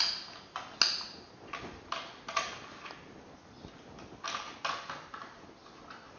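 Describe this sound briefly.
Scattered light clicks and knocks of a Festool TS 55 R circular saw being fitted onto a CMS module panel, with the clamping jaws being tightened.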